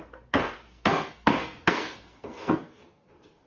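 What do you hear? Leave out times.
Drop-and-lock laminate planks being laid and knocked down into their locking joints: a long run of irregular, sharp wooden knocks and clacks, some in quick clusters.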